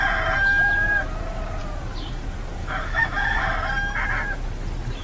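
A rooster crowing twice. The first crow runs from the start and ends about a second in; the second, a little over a second long, comes about three seconds in.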